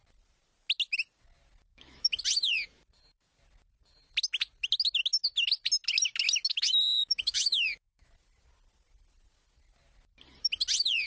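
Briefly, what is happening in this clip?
European goldfinch singing.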